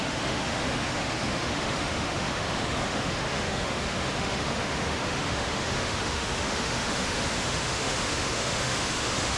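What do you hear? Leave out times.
Khandadhar waterfall, a tall waterfall, falling with a loud, steady rush of water that never breaks.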